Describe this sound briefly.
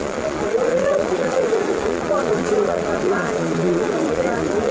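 Heavy rain falling steadily, with indistinct voices talking underneath it.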